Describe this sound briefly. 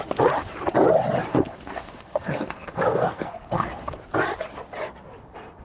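Two dogs, a young Cane Corso and a Rhodesian Ridgeback, play-fighting.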